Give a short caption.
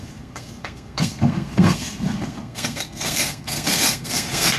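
Kitchen knocks and clatter as a spoon is fetched from the counter.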